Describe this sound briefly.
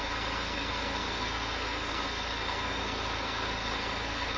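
BMW E90 3 Series engine idling steadily at operating temperature.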